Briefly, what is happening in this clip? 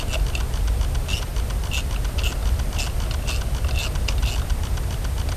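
Ratchet clicking rapidly and evenly while turning a 10 mm coil-pack bolt, with a few louder clicks and knocks of the tool against the engine.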